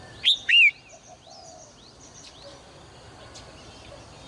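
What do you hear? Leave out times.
Caged female red-whiskered bulbul calling.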